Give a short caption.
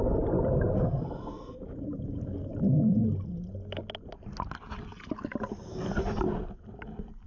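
A diver breathing through a regulator underwater.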